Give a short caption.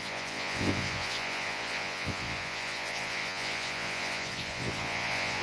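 Heavy rain falling steadily on a flat concrete rooftop and the surrounding trees in a windstorm, an even hiss. A few brief low thumps of wind hit the microphone.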